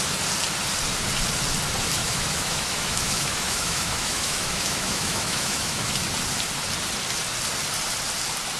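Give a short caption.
Steady rain falling and pattering.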